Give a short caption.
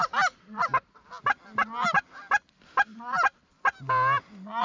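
A flock of Canada geese honking and clucking overhead in quick, near-continuous calls, with a few longer drawn-out honks.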